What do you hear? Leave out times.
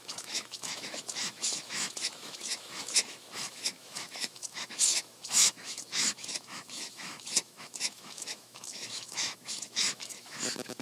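Newborn baby sucking on a pacifier in her sleep, close up: a quick, uneven run of soft wet mouth clicks.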